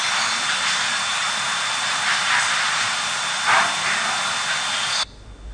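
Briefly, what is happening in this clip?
Loud, steady recording hiss with a thin high whine, boosted so that a faint voice-like sound inside it, captioned as saying "buena tarde", can be heard.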